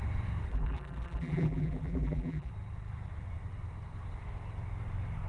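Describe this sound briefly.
Wind buffeting the microphone with a low rumble, over the thin, steady whine of a foamboard RC plane's brushless electric motor and propeller high overhead.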